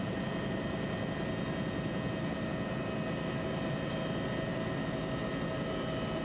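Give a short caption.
UH-1 Huey helicopter running: a steady turbine whine over the dense, fast beat of the rotor.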